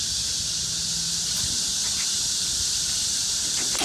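Steady background hiss, then a single sharp knock with a brief ring near the end as a hand bumps the sliding table of the idle sliding table saw.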